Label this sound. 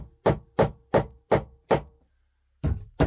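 hammer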